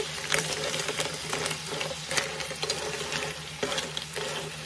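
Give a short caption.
Abalone in their shells sizzling in a wok.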